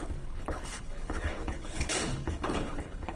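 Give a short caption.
A pen writing on a sheet of paper close to the microphone: irregular scratches and light taps of the handwritten strokes.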